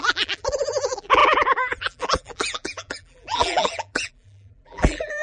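People laughing and giggling in quick bursts, with a sharp knock about five seconds in followed by a cry that falls in pitch.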